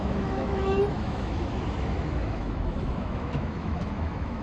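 Steady city street noise of passing traffic, with a short pitched sound about half a second in.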